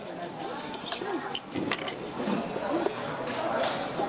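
A metal fork clinking and scraping on a ceramic plate, with a few sharp clinks between about one and two seconds in, over background chatter of voices.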